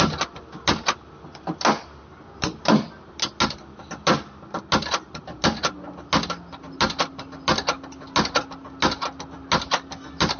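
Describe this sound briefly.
Car-body dent puller with a slide hammer worked along a door's lower panel.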